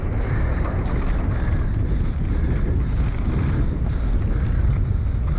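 Wind buffeting the camera microphone over the rumble of a mountain bike's tyres rolling fast down a dirt and gravel singletrack.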